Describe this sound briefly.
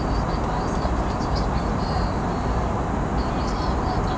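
Steady cabin noise of an Airbus A320 in flight, the engine and airflow roar heard inside the cabin over the wing.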